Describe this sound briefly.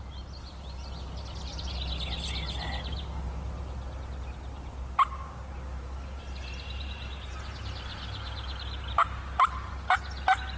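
Wild turkey calling.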